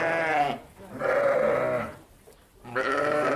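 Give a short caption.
Sheep and goats bleating.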